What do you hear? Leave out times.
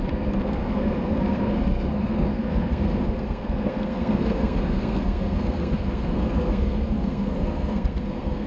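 Steady wind rush on the microphone of a camera riding along in a road bicycle race, heaviest in the low end, with tyre and road noise underneath.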